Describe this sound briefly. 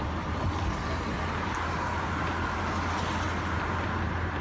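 Road noise inside a moving car's cabin: the car's engine and tyres give a steady low hum.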